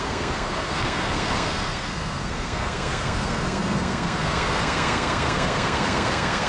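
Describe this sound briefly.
Sea waves breaking and washing up on the shore.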